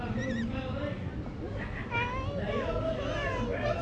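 Crowd chatter in a waiting line, with several overlapping voices including high-pitched children's voices.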